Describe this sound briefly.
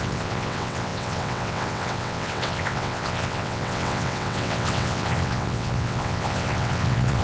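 Steady rain: an even hiss of falling drops dense with fine individual drop ticks, with a low rumble underneath that swells and fades a few times.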